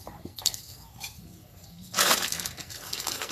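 Short crinkling, rustling handling noises, the loudest about two seconds in and another near the end, with a few light clicks before them.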